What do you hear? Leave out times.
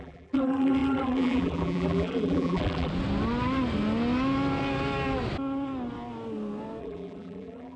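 Snowmobile engine revving hard, its pitch rising and falling again and again as the throttle is worked on the climb.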